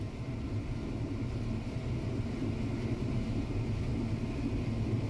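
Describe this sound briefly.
John Deere W650 combine harvester running steadily while harvesting corn, heard from inside the cab: a dense, even engine and threshing drone with a deep rumble and a higher hiss.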